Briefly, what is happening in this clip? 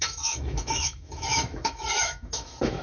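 A metal utensil stirring and knocking against metal cookware.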